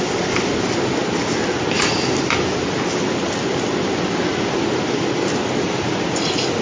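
Mustard seeds in hot oil in a kadhai, sizzling with a steady hiss, with a few sharp pops about two seconds in.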